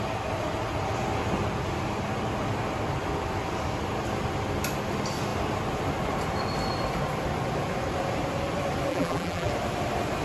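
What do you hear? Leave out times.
Cabin noise inside a Hong Kong MTR M-train on the move: a steady rumble of wheels and running gear with a faint steady whine over it.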